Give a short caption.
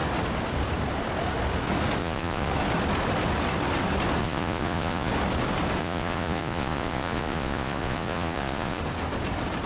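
Match factory machinery running.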